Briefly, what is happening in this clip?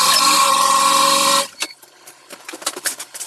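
An electric garage door opener runs as the roll-up door rises.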